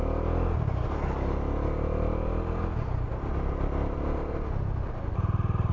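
Motorcycle engine under way, its pitch rising three times as it accelerates, over a steady low rumble. It is picked up by an ordinary wired mic on a helmet-mounted GoPro Hero 8.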